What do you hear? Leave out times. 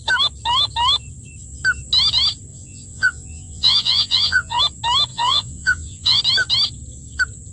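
A recorded crake lure call (tikusan mata merah, also called sintar api) playing on a loop from a small speaker.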